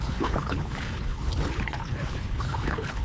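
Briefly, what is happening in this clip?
Kayak paddle strokes: a double-bladed paddle dipping and pulling through calm water, side to side, with splashes and drips.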